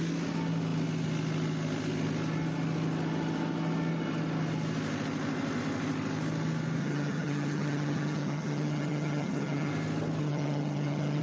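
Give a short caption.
Fiat 640 tractor's diesel engine running steadily as the tractor drives across a field, heard from the driver's seat.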